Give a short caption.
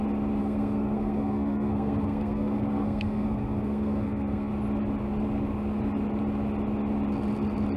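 Car cruising at a steady speed, heard from inside the cabin: a steady engine hum over road and tyre rumble.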